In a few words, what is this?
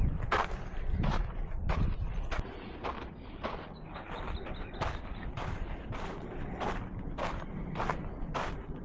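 footsteps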